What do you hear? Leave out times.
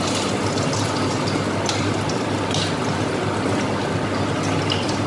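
Chop suey vegetables and chicken simmering in sauce in a wok, with a steady bubbling and sizzling. A ladle clinks against the wok a few times as it is stirred.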